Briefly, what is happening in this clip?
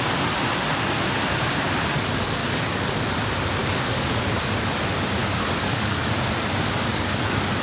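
Steady rushing of a wide waterfall, several streams of water falling into a plunge pool.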